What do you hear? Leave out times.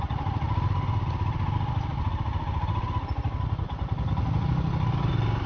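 Royal Enfield Himalayan's single-cylinder engine running steadily at low speed on a rocky dirt trail, heard from on the bike.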